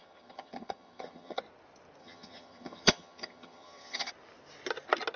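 Light clicks and knocks of a brass hasp being unlatched and a wooden tool box's lid being lifted, with one sharper click about three seconds in and a quick run of small metal-on-wood clinks near the end.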